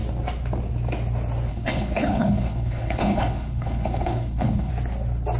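Cardboard shipping box being worked open by hand: scattered rustles, scrapes and clicks of the cardboard flaps and tape, with the sharpest click about three seconds in, over a steady low room hum.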